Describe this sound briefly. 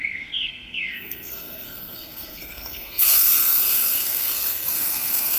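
Birds chirping in short bursts of calls.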